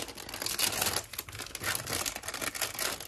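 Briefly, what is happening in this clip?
Thin clear plastic bags crinkling and being torn open, a dense crackle for most of the time.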